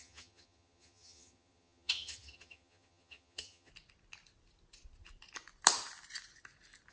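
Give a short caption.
Small plastic toy containers handled and pried open by hand: irregular crinkling and scraping of plastic with a few sharp clicks and snaps, separated by short quiet gaps.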